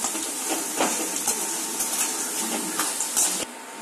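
Sun-dried rice vadagam frying in hot oil: a steady sizzle with scattered crackles, cutting off suddenly near the end.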